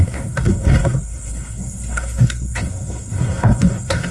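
A handful of sharp, irregular knocks and bumps, the loudest two about a second in and two close together near the end, over a steady low hum.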